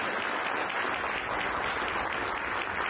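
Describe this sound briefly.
Audience applauding.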